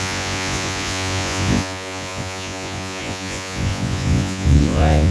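Heavy rain pouring steadily, with a deep rumble of thunder building in the last couple of seconds.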